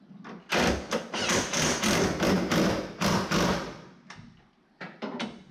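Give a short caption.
Ratchet wrench tightening the mounting nuts of a brake master cylinder on the firewall: quick clicking strokes in three bursts with short pauses between.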